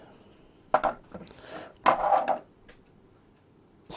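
Handling noise of a radio programming cable and its plastic plug being fiddled with by hand: a sharp knock about a second in, then a louder, longer rubbing clatter about two seconds in.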